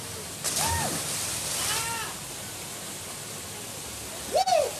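A person jumping feet-first into a cold gorge pool, with a splash about a second in, over the steady rush of a small waterfall. Short whooping cries, rising then falling in pitch, come around the splash, and a louder cry comes near the end.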